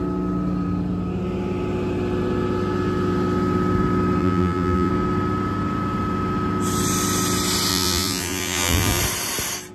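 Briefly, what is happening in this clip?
An engine running steadily, its hum stepping to a new pitch a couple of times.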